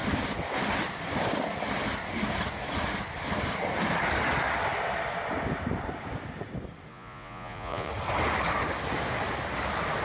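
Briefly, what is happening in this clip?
Express passenger trains passing through at speed, the first an HST: a loud rush of wheels on rail and air.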